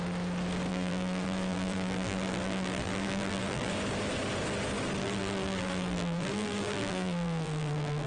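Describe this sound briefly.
Single-seater racing car's engine heard onboard, its pitch climbing as the car accelerates.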